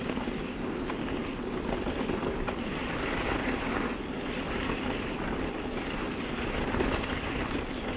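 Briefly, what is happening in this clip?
Mountain bike riding down a bumpy dirt trail: steady rolling noise of the tyres on dirt and stones with the bike rattling, and a few sharp knocks along the way.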